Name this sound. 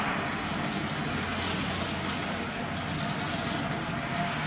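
plastic gloves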